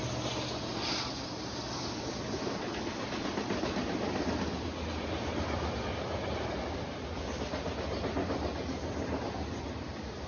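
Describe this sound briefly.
Freight train led by GE ET44AC and EMD SD70M-2 diesel locomotives approaching and passing below.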